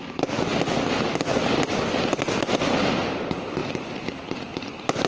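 Fireworks display going off: rockets launching and shells bursting, a dense continuous run of noise with many sharp cracks and pops, and several louder bangs near the end.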